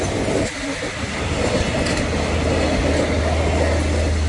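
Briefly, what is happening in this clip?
Passenger coaches of a diesel-hauled train rolling past, wheels clattering over the rail joints.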